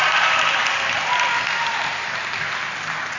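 Audience applause dying away gradually.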